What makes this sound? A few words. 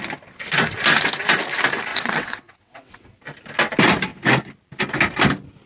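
footsteps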